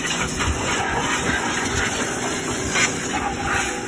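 Pressure washer jet hissing steadily as it blasts water onto the bare metal of a car's engine bay and inner fender, with a steady hum underneath.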